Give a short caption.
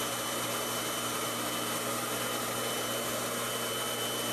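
Gas ribbon burner running with a steady hiss of flame and air while a glass tube is heated in it for bending.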